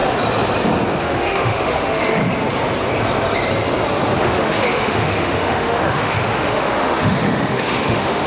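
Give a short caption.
Busy badminton hall din with sharp racket strikes on shuttlecocks and shoe squeaks on the court floor, scattered irregularly over a constant echoing background.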